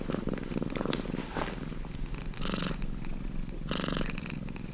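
Domestic cat purring: a steady, fast-pulsing low rumble that swells louder twice, about halfway through and again a second later.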